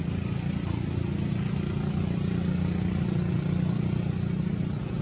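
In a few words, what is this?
engine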